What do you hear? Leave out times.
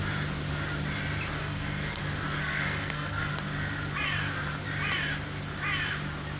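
Crow cawing: scattered fainter caws.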